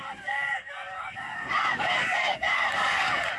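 A group of girls shouting and cheering together in a team huddle. The high-pitched voices grow louder about one and a half seconds in.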